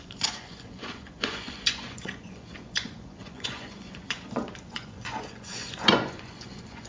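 Close-miked eating sounds: wet chewing and lip smacks with irregular soft clicks, as a mouthful of chicken adobo, rice and green chili is chewed and fingers work the rice on the plate.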